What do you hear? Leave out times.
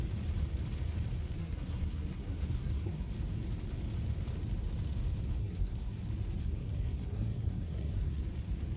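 A vehicle driving in rain: a steady low road and engine rumble with an even hiss above it.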